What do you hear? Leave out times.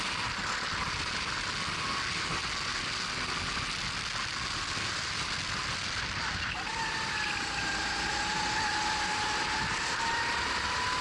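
Racing kart's Honda GX270 single-cylinder four-stroke engine at racing speed, its pitch climbing steadily on the straights and dropping off sharply for the corners several times, over a constant rush of wind noise.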